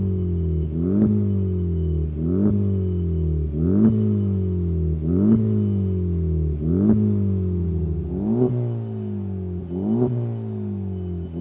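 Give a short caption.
Honda Civic Type R FK2's 2.0-litre turbocharged four-cylinder through a Cobra Sport 3-inch stainless steel resonated cat-back exhaust, revved repeatedly from idle.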